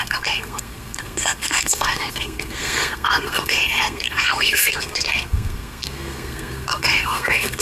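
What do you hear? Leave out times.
Close-up whispering into a microphone, in several short phrases with pauses between them.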